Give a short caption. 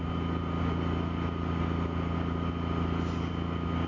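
Truck-mounted crane's diesel engine running steadily at a constant speed, a low hum with a steady higher whine over it, while it works the lift.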